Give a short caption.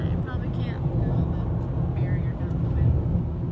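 Steady low road and engine rumble heard inside a car's cabin while driving on a highway, with faint snatches of voices now and then.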